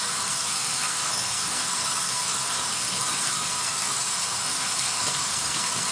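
Cold tap water running steadily onto the stainless lid of a Presto stovetop pressure cooker in a stainless-steel sink, splashed over the lid by hand. The cold water cools the cooker to bring its pressure down before the lid is opened.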